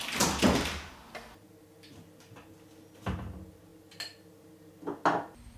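An interior door swinging shut with a loud whoosh in the first second. Then a few separate knocks and clicks of objects being handled in a kitchen, the loudest a pair near the end, over a faint steady hum.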